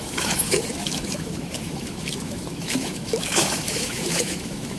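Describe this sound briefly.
River water running steadily.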